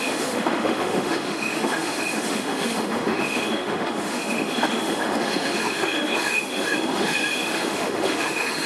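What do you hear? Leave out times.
Wheels of old passenger carriages running along a curving track, heard from an open carriage window: a steady rumble and clatter over the rails, with a high wheel squeal that comes and goes as the wheels grind through the curves.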